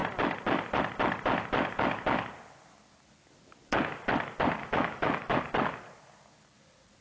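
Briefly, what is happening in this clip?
AK-pattern rifle firing.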